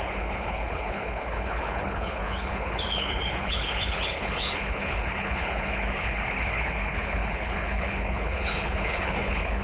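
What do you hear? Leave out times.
Outdoor ambience: birds chirping in short rising trills over a steady high-pitched hiss.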